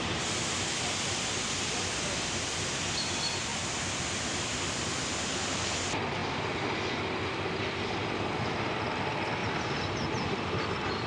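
Diesel locomotive with a train of open goods wagons, a steady rumble of engine and wheels on the track.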